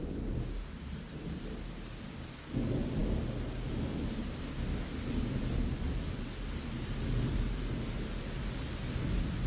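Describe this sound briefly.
Thunder rumbling over steady heavy rain.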